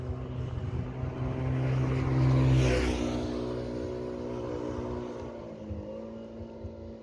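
A small motorbike passing close by, its engine growing louder to a peak about two and a half seconds in, then fading as it rides off ahead.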